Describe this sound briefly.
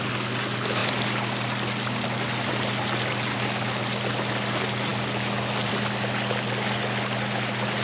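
Warm-water discharge outflow gushing steadily into the river: a continuous rush of churning water with a steady low hum underneath.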